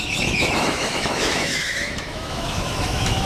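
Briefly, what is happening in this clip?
Rental go-kart running at full speed, recorded from a camera on the kart: a steady rumble and a motor tone that rises and falls with speed.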